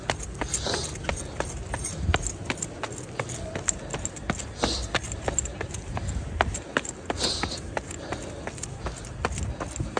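Running footsteps of a runner going up outdoor concrete stairs: quick, regular footfalls, several a second, with a few hard breaths from the runner.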